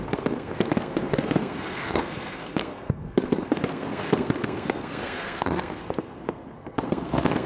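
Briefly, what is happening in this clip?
A fireworks display: a continuous barrage of bangs and crackling, with sharp reports scattered densely throughout.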